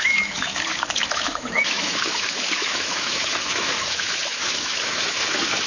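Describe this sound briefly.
Tap water running in a steady stream and splashing onto vegetables as they are rinsed by hand. First it falls on peeled potatoes in a glass bowl.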